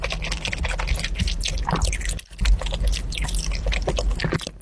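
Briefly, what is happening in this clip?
Close-miked ASMR chewing of sashimi and sushi: a dense run of wet mouth clicks and smacks with some crunchy bites, broken by a few brief silent breaks.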